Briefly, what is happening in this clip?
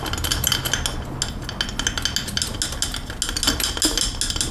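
Ratchet and socket loosening the 10 mm bolts on a Honda CB550's cam cover.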